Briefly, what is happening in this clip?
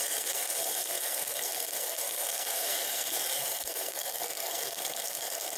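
Steady crackling hiss of a stick-welding (arc) electrode burning as it lays a weld on a steel bush.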